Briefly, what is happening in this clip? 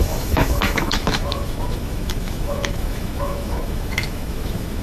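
Plastic parts of a toy truck construction kit being handled: scattered light clicks and taps at irregular intervals.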